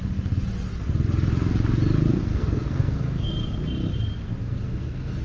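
A motor vehicle engine running close by, swelling to its loudest about one to two and a half seconds in and then easing off as it passes, over a steady hiss of rain.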